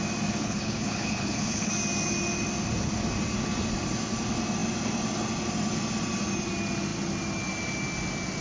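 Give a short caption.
A Ford 6.8L Triton V10 truck engine runs steadily under load from the hydraulic pump, with a steady high whine as the Altec TA37M boom is raised and extended. The whine dips slightly in pitch a couple of times.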